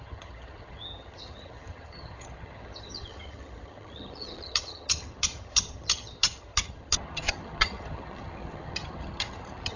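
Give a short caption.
Hammer driving a tent peg into the ground.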